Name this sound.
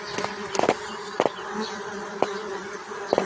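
bee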